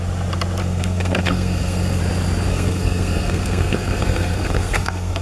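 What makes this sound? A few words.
hum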